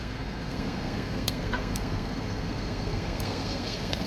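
Low, steady background noise with a few faint, brief clicks.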